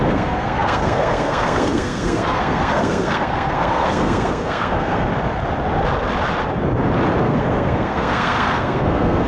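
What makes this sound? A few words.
wind noise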